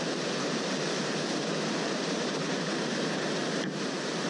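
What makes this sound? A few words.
river rapids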